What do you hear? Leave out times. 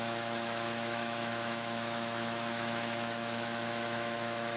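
Petrol-engined balloon inflator fan running steadily, blowing cold air into a hot air balloon envelope during cold inflation.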